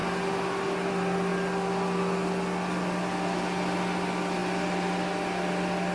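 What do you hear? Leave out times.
Steady multi-tone machine hum of an 800-ton stamping press during an automatic die change.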